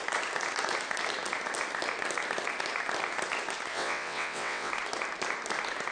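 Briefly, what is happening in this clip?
Concert audience applauding, many hands clapping steadily.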